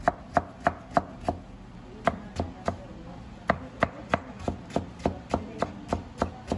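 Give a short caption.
A large kitchen knife julienning white radish on a plastic cutting board: sharp strikes in quick runs of a few cuts each, with brief pauses between.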